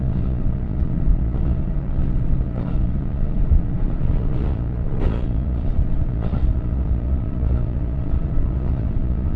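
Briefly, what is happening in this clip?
Cabin sound of a KiHa 75 diesel railcar running at about 70–75 km/h, heard from a seat directly above its Cummins NTA855-R1 diesel engine, with wheels rumbling on the rails.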